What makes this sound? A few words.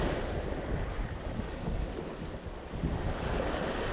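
sea waves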